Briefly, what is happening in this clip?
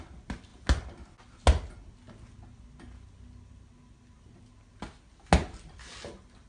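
Fingerless MMA glove punches thudding into a heavy punching bag: about ten irregularly spaced hits.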